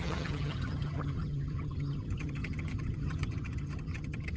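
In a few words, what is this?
water splashing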